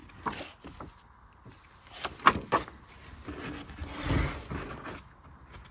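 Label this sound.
book pages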